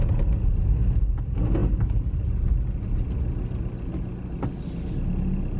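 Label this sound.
car engine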